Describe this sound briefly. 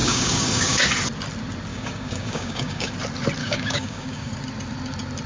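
Kitchen sounds of fish being prepared.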